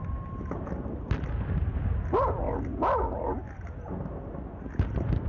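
A dog barking close to the microphone, with two loud bouts of barks about two and a half and three seconds in, over a steady low rumble of wind on the microphone.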